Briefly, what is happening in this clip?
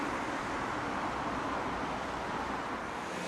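Road traffic passing.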